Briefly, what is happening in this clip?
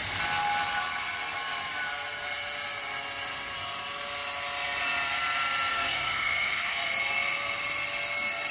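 Handheld angle grinder cutting a curved line through a red floor tile: a few light knocks.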